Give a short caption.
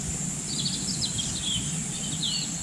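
Countryside ambience: a steady high insect drone with birds chirping in short repeated phrases.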